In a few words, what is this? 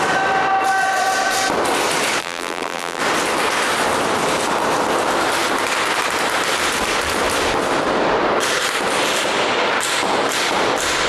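paintball marker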